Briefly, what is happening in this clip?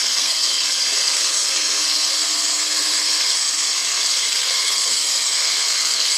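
Handheld angle grinder running steadily with its disc grinding into the high-carbon steel of an old metalworking file, cutting out the rough shape of a knife blade. The grinding noise is loud, high-pitched and even, with no pauses.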